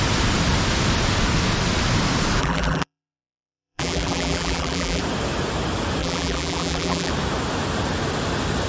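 Water of the Rhine Falls rushing and pouring over rock ledges: a steady, loud noise of falling water. A little under three seconds in it cuts out to silence for about a second, then comes back slightly quieter.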